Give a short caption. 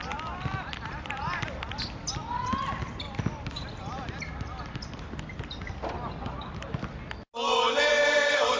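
Live sound of a youth football match: players calling and shouting to each other on the pitch, with the knocks of the ball being kicked over a steady low rumble.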